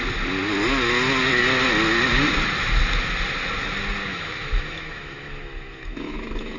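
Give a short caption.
Dirt bike engine revving up and down again and again as it is ridden around a motocross track, heard over wind noise on a helmet-mounted camera.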